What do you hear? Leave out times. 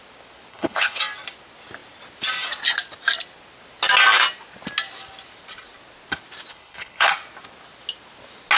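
Camping gear being unpacked from a canvas backpack.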